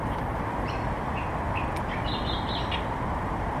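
Birds chirping in short calls over a steady low background rumble of outdoor noise.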